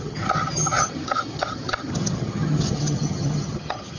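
Knife chopping vegetables on a cutting board: a run of quick, uneven taps over the first two seconds and one more tap near the end.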